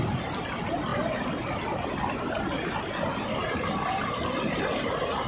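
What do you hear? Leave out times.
Flooded stream swollen by heavy rain rushing across a submerged road: a steady, even rush of turbulent water.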